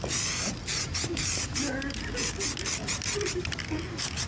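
Aerosol spray paint can hissing in quick short blasts over a stencil, several bursts a second.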